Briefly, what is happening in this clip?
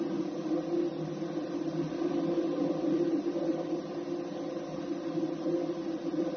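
Steady drone of a ship's running machinery, an even, unchanging hum with no starts or stops.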